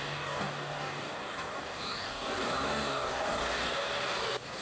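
Mercedes-Benz Vito van's engine running, then revving up as the van pulls away about two and a half seconds in. The sound cuts off suddenly near the end.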